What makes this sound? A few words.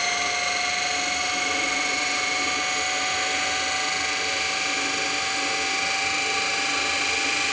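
electric motor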